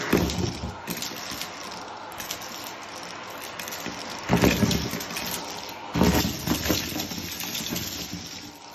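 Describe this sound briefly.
Vacuum cleaner running, its metal wand sucking up can ring-pulls, sequins and other small hard debris from a rug, with a continuous rush of air. The debris rattles and crunches up the tube in several loud bursts.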